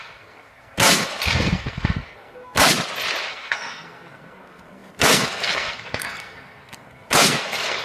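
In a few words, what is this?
rifle shot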